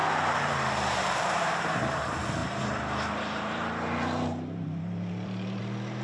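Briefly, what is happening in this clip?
Sports sedan's engine accelerating hard, its pitch climbing through each gear and dropping back at the shifts and throttle lifts.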